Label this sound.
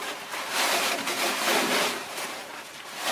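foliage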